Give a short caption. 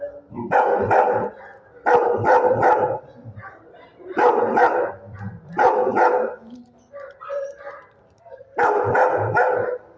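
Dog barking in a shelter kennel.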